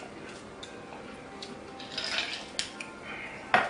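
Scattered clicks and light clatter of hands working through a seafood boil, crab shells and dishes being handled, with the sharpest clack near the end.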